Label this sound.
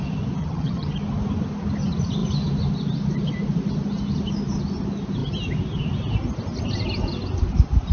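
chirping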